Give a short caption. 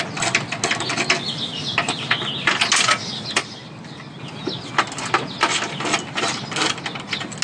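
Socket ratchet clicking in quick runs as it backs out the motorcycle grab-handle bolts.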